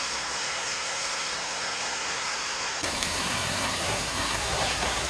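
Steady rain hiss. About two and a half seconds in it switches abruptly to louder, fuller rain with more low rumble.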